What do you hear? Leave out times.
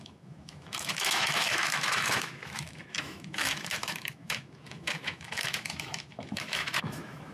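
Handling noise: irregular bursts of rustling and crinkling.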